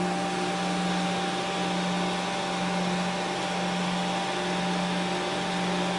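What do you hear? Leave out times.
Steady machine hum from an 800-ton stamping press during an automatic die change.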